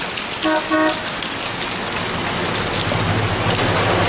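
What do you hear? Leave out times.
Heavy rain pouring on a city street, fading in from silence and growing steadily louder.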